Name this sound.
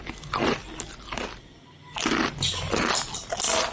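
chewing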